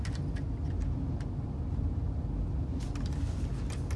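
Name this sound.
plastic toy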